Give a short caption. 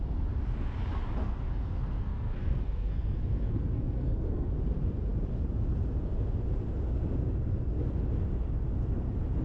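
Car driving at low speed: a steady low rumble of road and wind noise on the microphone.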